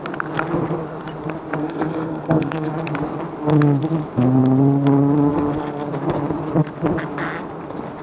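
A swarm of wild honeybees buzzing around their open comb, stirred up as a hand works at the comb to take honey. A single bee buzzes loud and close from about three and a half to five and a half seconds in, and there are a few faint clicks.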